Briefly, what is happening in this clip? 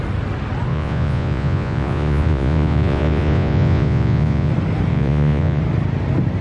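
Street traffic.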